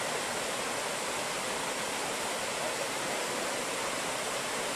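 Whitewater rapids rushing over rocks: a steady, unbroken rush of water.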